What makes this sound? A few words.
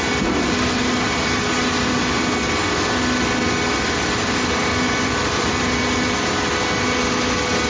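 baling machine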